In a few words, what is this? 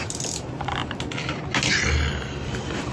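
handling noise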